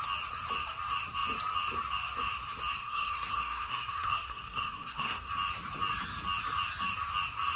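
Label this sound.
animal call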